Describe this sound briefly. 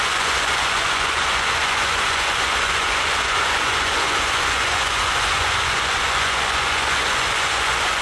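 Steady rushing of flowing water, even and unbroken, with a low rumble underneath.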